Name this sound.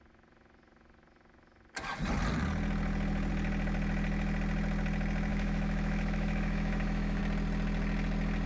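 tractor engine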